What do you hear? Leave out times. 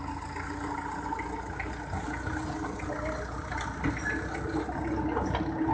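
Small children's park train running on its track, with a low rumble and sharp metallic clicks from its wheels over the rail joints.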